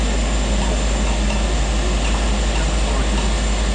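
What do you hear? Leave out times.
Steady hissing rush of a steam locomotive, an LMS Black 5, with steam blowing and its vacuum ejector working while it is slowly turned on a vacuum-driven turntable, under a low steady rumble.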